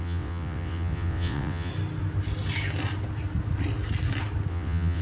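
Eating fresh fruit: a few short, wet crunching bites and chews, then a metal fork spearing a piece of melon on a plastic plate near the end.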